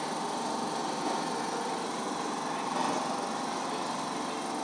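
Small electric motor of the conveyor rig running steadily, a constant whine over a mechanical whir.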